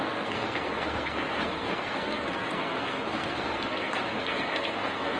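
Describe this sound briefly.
Heavy rain falling, a dense steady hiss of raindrops.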